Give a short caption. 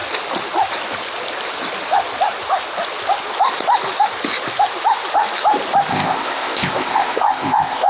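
Shallow river water running over stones.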